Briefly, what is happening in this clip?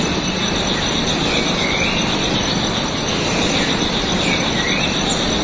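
Forest ambience: insects buzz steadily at a high pitch, with scattered short bird chirps.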